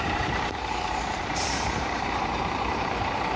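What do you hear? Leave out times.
MÁV Bzmot diesel railcars running past close by, engine rumble and wheels rolling on the rails, with a faint held whine and a few brief hisses.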